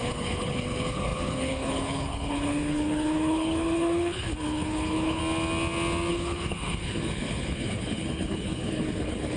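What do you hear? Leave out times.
Yamaha R6 inline-four sport-bike engine at full riding speed. The engine note drops and climbs through the corners.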